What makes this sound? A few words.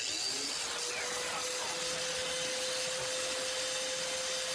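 angle grinder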